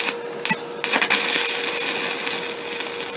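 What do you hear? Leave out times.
Stick (shielded metal arc) welding on steel.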